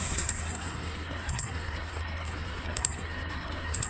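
A few faint, scattered computer mouse clicks over a low steady hum and hiss from the microphone.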